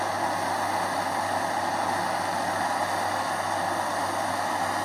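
Steady hiss of a gas torch flame held on a Kanthal wire coil, heating it until it glows red.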